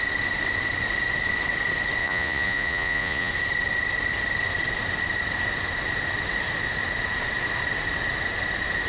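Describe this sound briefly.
Crickets trilling in one continuous, steady high tone.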